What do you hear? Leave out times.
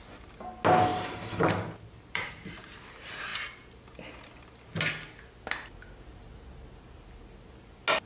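Dishes and metal kitchenware being handled and set down.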